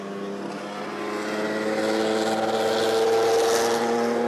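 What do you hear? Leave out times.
Historic 1970s–80s Formula One cars running at racing speed, more than one engine heard at once.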